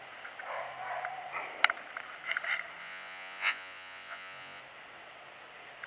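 A few faint clicks and knocks from handling a baitcasting rod and reel aboard a plastic kayak, the two sharpest about one and a half and three and a half seconds in, over quiet open-air background.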